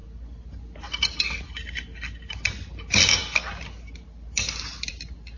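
Small clicks and taps of a plastic USB dongle and its cables being handled on a marble countertop, in several short clusters, with the sharpest click a little past the middle.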